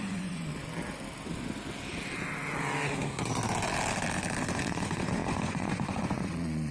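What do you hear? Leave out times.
Rally cars passing at speed on a tarmac stage, engines revving hard.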